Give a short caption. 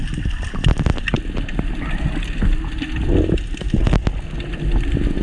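Underwater camera audio during a spearfishing dive with a speared diamond trevally on the shaft: water sloshing and gurgling, with scattered knocks and clicks.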